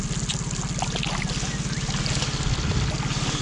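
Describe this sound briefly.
Small outboard motor running steadily at low revs, a constant low hum, with scattered splashes as a hooked fish thrashes at the surface beside the boat.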